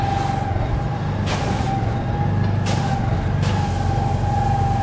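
An engine running steadily with a constant whine over its low hum, and a couple of short swishes about one and a half and two and a half seconds in.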